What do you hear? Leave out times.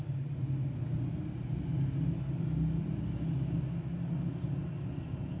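Steady low rumble of road traffic.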